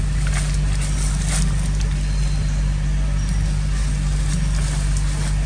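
A steady low hum made of several fixed low tones, with faint short rustles and clicks over it.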